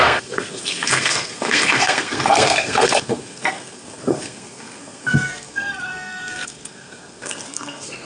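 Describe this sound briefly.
Chopsticks and a wooden spoon clinking and scraping against a glass mixing bowl as rice is mixed with seasoned vegetables. There are scattered sharp knocks.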